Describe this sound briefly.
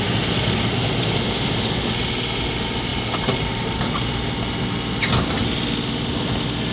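John Deere 2038R compact tractor's three-cylinder diesel engine running steadily while it works gravel with its front loader.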